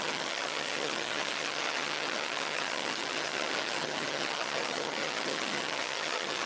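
Niagara Falls' Horseshoe Falls pouring over the brink: a steady, unbroken rush of falling water.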